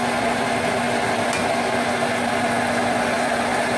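Stir-fry of chicken and vegetables steadily sizzling and simmering in a pan, over a steady low hum, with one sharp click about one and a half seconds in.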